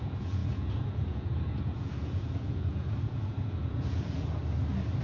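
Steady, loud, low rumbling drone like heavy machinery, the amplified sound of a sound art performance.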